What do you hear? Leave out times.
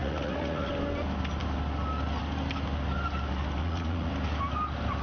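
Heavy tracked forestry machine's diesel engine running under load while its front twin-rotor cutting head grinds through stumps, brush and soil.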